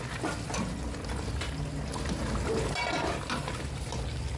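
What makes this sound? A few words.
ladle stirring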